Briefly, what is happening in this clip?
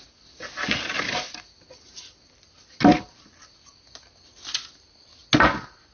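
Dry wooden sticks and branches knocking and cracking against each other as they are handled and gathered, with dry leaves crunching and rustling underfoot.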